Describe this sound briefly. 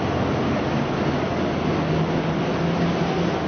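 Steady, loud roar of jet aircraft on an airport apron.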